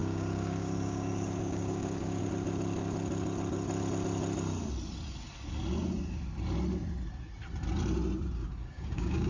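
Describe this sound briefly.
Turbocharged 4.8-litre LS V8 in a Chevy S10 pickup. The engine runs with a steady drone.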